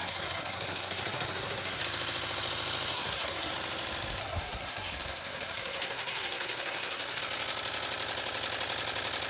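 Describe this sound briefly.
Wilesco D32 model live steam engine running steadily.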